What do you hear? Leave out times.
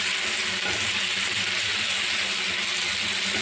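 Sliced ivy gourd frying in hot oil in a pan with onion, tomato and garlic: a steady sizzle, with the occasional scrape of a wooden spatula stirring.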